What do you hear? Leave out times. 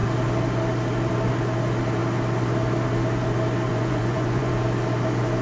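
A steady mechanical hum with a strong low tone and a few fainter higher tones over a light hiss, unchanging throughout.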